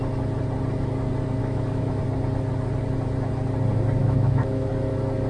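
Engine of a 21-foot Crooked PilotHouse boat running steadily under way, a steady drone that swells slightly a little after halfway.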